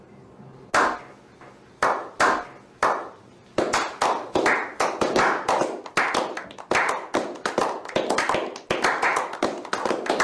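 A slow clap by a small group of people: single sharp hand claps about a second apart, speeding up and thickening into steady applause about halfway through.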